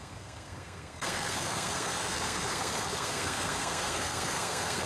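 A small mountain stream running over rocks, a loud steady wash of water that starts abruptly about a second in, after a faint steady hiss, and cuts off at the end.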